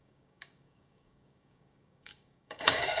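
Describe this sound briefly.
A few light clicks.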